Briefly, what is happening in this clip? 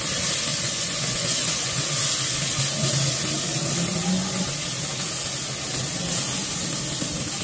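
Sliced onions sizzling in hot ghee in an aluminium pot, being fried into birista, with a few light knocks of a spatula.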